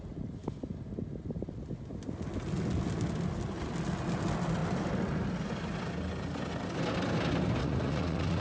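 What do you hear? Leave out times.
High-pressure water jets of an automatic car wash blasting against the car's windshield and body, heard from inside the cabin as a dense, intense rushing.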